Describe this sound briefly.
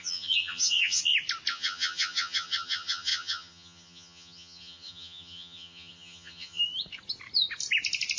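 A songbird singing faintly in repeated phrases.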